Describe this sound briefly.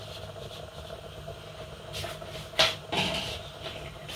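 Irregular clicks and knocks of kitchen utensils and containers being handled while eba is made from garri, over a faint steady hum.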